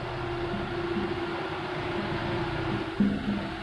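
Marker writing a word on a whiteboard, faint against a steady background hum, with a small knock about three seconds in.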